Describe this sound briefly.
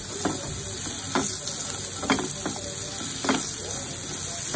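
Drumstick pieces sizzling in oil in a non-stick frying pan as they are sautéed.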